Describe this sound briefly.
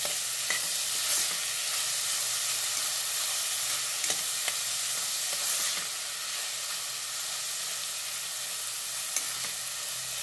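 Onions, green chillies and whole spices frying in oil in a pan, sizzling steadily while a spoon stirs and scrapes.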